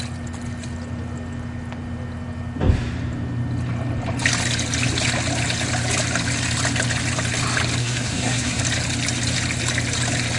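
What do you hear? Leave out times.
Water running and trickling through a PVC drain pipe.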